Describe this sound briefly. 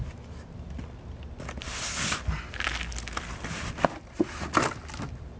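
Potting soil tipped out of a plastic planter onto a plastic tarp.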